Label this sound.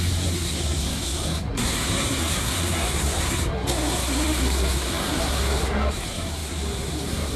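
spray can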